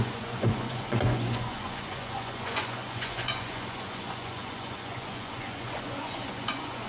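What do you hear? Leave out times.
Floured chicken of the woods mushroom pieces frying in a skillet of hot vegetable oil, a steady sizzle.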